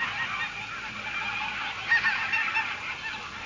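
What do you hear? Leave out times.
A large flock of wild geese calling, faint: an unbroken chorus of overlapping honks, with single louder calls standing out now and then.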